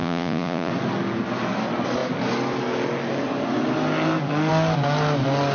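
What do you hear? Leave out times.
A pack of stock car engines racing on a dirt oval, several at once, their revs rising and falling as they pass and work through the turns.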